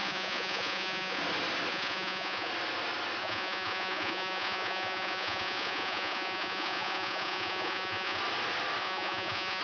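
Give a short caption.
Paris metro train running at speed through a tunnel: a steady, loud rush of wheels and air.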